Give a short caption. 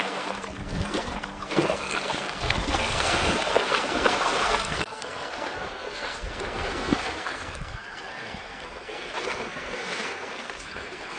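Hooked sockeye salmon thrashing and splashing at the river surface as it is played and netted, over the rush of moving river water. A low steady hum comes and goes underneath.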